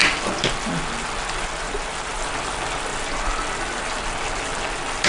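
Thick sauce simmering and sizzling in a frying pan, a steady hiss, with two sharp clicks near the start and another near the end.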